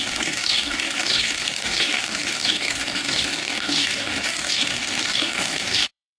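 Water trickling steadily into a small garden pond from a fountain statue, with a short high falling chirp repeating about every two thirds of a second. The sound cuts off suddenly about six seconds in.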